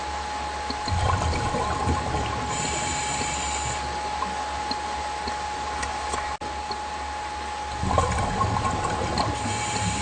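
A scuba diver breathing through a regulator underwater: a stretch of bubbling from an exhalation, then the hiss of an inhalation, twice, about seven seconds apart. A faint steady tone runs underneath.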